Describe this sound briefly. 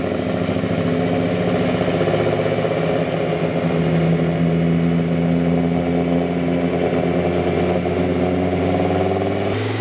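Dodge Ram SRT-10's newly rebuilt 8.3-litre V10 with long-tube headers and Cherry Bomb Vortex mufflers running on a chassis dyno: a steady drone at constant speed.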